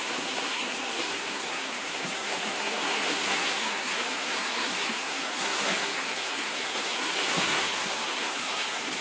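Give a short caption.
Shallow river rushing steadily over rocks.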